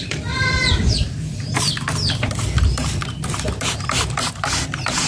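Hand trigger spray bottle squirting water over a prinia in its wire cage: a quick run of short, sharp spray hisses, several a second, starting about two seconds in, with short falling bird chirps throughout.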